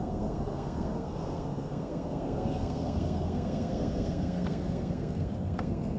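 Steady low rumble of wind buffeting the microphone, with a couple of faint ticks near the end.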